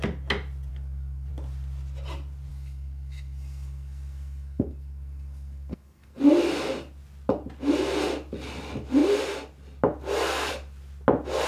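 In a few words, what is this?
hand sanding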